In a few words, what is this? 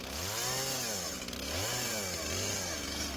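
chainsaw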